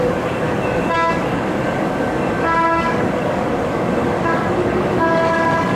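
San Diego Trolley light-rail train rolling past with a steady rumble, sounding its horn in several toots, some short and some longer.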